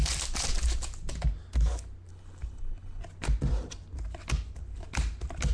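Foil trading-card pack wrapper crinkling and stiff football cards clicking and tapping against each other as they are pulled from the pack and handled: a run of irregular sharp clicks, densest in the first two seconds, then scattered.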